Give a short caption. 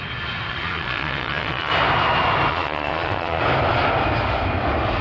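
Airbus A320-family jet airliner at takeoff power on its takeoff roll.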